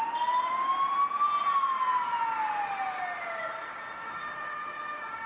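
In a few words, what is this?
siren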